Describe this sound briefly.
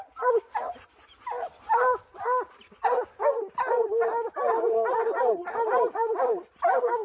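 A pack of hunting hounds barking treed at the base of a tree.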